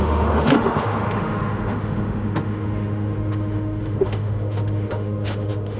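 Steady low machine hum, like an engine running nearby, with a single sharp knock about half a second in and a few light taps.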